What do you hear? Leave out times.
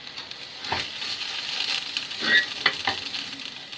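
Pancakes sizzling in a frying pan, with a spatula scraping and clicking against the pan and bowl.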